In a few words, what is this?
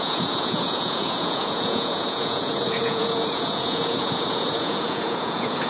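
insects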